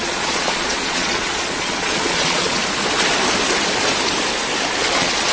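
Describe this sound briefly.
Floodwater rushing steadily, a continuous loud wash of water.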